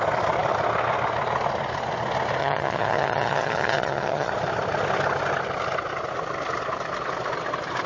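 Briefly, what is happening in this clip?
English Electric Class 40 diesel locomotive, with its 16-cylinder engine, working past while hauling a train of coaches, with a steady engine drone.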